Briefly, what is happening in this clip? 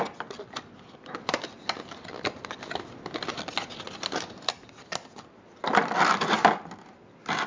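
A toy's blister-card packaging being opened by hand: the stiff clear plastic blister crinkling and crackling and the cardboard backing being pulled and torn, in irregular bouts with short pauses.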